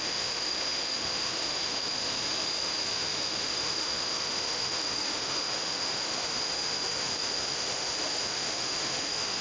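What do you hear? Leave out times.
Waterfall's steady rush of falling water, with a thin, steady high-pitched whine over it.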